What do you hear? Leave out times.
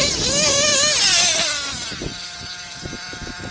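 OFNA Hyper 10SC RC truck's modified JL21 big-block nitro engine revving, its high whine rising and falling as the throttle is worked.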